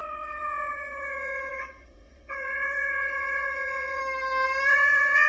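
Domestic cat yowling in two long, drawn-out cries with a short pause between; the second rises in pitch and grows louder toward the end. It is a warning yowl from a cat squaring off with another cat.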